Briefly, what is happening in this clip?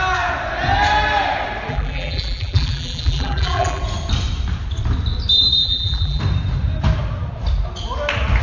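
Basketball bouncing on a gym floor during play, with many short sharp thuds echoing in a large hall, mixed with players' voices.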